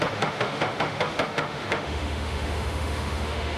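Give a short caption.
Heavy demolition machinery at work: clanking and knocking of metal and debris.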